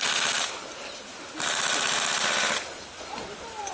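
Airsoft electric guns (AEGs) firing full-auto: a rapid, even rattle of shots in two bursts. The first cuts off about half a second in, and the second runs for about a second from roughly 1.4 seconds in.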